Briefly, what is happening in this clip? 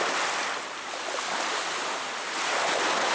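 Ocean waves breaking and washing ashore.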